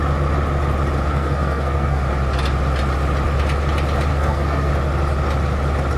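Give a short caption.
Diesel engine of a heavy earthmoving machine running steadily, with a low drone and a steady whine above it.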